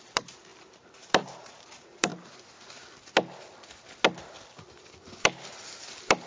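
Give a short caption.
Gransfors Bruks Mini Hatchet chopping into a log.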